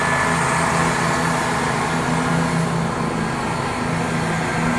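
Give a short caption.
Southern Class 171 diesel multiple unit running over an ungated level crossing.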